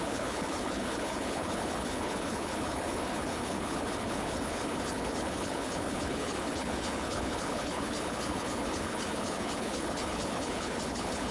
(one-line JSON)
{"title": "玉門關, 埔里鎮成功里, Nantou County - River and Cicada sounds", "date": "2016-07-27 14:22:00", "description": "river, on the Bridge, Facing downstream, Cicada sounds\nZoom H2n MS+ XY+Spatial audio", "latitude": "23.96", "longitude": "120.89", "altitude": "420", "timezone": "Asia/Taipei"}